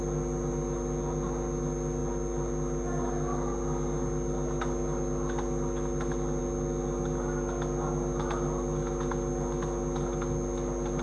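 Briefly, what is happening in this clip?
Loud, steady electrical mains hum and buzz, with several low tones stacked together and a thin high whine above them, carried over an online video call's audio.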